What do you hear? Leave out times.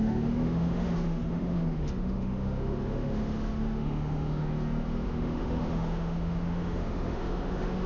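Turbocharged 2005 Nissan 350Z's V6 heard from inside its gutted race cabin under hard track driving, the revs repeatedly climbing and dropping through gear changes.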